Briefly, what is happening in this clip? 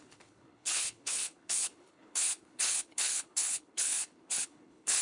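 Rust-Oleum aerosol spray-paint can hissing in many short bursts as paint is sprayed onto metal compressor parts.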